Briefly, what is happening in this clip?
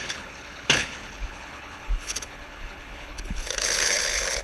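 Bale wrapper and tractor at work.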